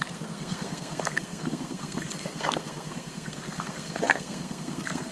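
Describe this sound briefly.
Water lapping and slapping against the hull of a moving canoe, small irregular splashes and ticks over a steady faint hiss.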